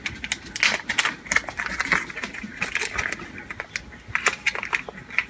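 Small clear plastic bag crinkling and rustling in the hands as it is unwrapped, with many small irregular clicks and one sharper snap about half a second in.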